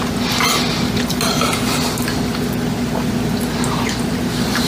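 Metal spoon scraping and clinking lightly in a small ceramic bowl of chili, a few faint scattered clicks.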